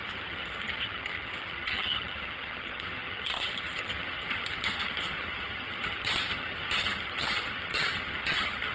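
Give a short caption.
Socket ratchet clicking as it backs a spark plug out of the welder's gas engine. A few scattered clicks come first.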